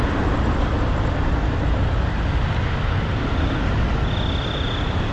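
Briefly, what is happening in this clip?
Road traffic noise.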